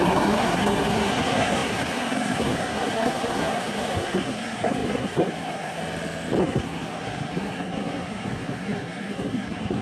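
Yanmar 3.3 L four-cylinder diesel engine of a 2014 Gehl R190 skid steer running steadily. It eases slightly about three and a half seconds in, and a few short knocks come past the middle.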